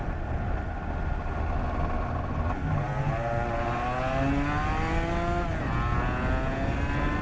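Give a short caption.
Honda NS250R's two-stroke V-twin engine pulling under throttle.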